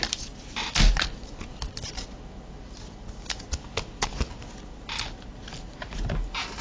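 Trading cards being handled on a table: faint rustling and small ticks, with one sharp tap about half a second in.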